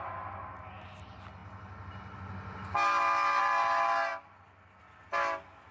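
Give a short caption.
Diesel locomotive air horn sounding the grade-crossing signal, two long blasts, one short and a final long one, a chord of several notes, over a steady low rumble from the approaching train.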